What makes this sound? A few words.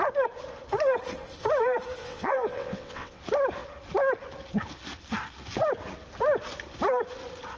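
dog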